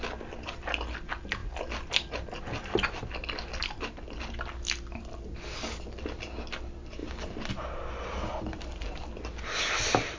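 Close-miked chewing and biting of food, with irregular wet mouth clicks and crunches.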